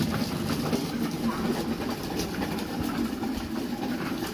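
Hard plastic wheels of a child's ride-on toy car and a training-wheel bicycle rolling over concrete paving blocks: a steady rumble with small clicks and rattles.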